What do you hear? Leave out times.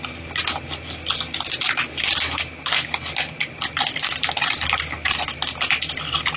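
Trading cards being opened, shuffled and handled, with clear plastic card holders and wrappers crinkling: dense, irregular small clicks and rustles.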